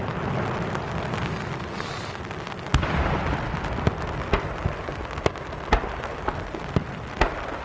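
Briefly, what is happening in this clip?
Daytime aerial fireworks bursting overhead. A dense, continuous crackle of many small reports is broken by several heavy booms.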